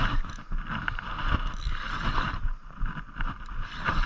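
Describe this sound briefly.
Saltwater spinning reel being cranked steadily to bring in a hooked fish under load, a continuous fluttering whir with irregular pulses throughout.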